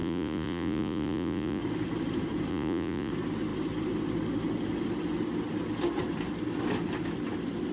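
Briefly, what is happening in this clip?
JCB backhoe loader's diesel engine running steadily as the backhoe digs, with a few short knocks and scrapes from the bucket working soil and stones.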